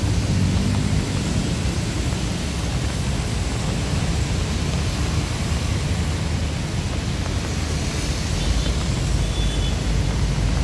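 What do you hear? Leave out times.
City traffic on rain-wet roads: a steady low rumble with an even hiss over it.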